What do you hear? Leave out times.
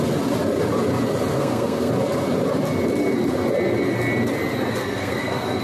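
Spindle veneer peeling rotary lathe running, spinning a log against its knife as it peels veneer: steady machine noise.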